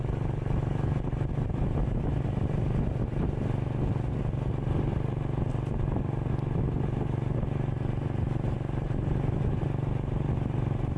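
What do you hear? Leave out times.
Vehicle engine running at a steady speed, heard from on board as the vehicle moves along: a constant low drone that holds level without revving.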